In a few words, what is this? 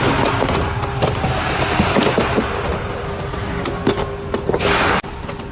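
cardboard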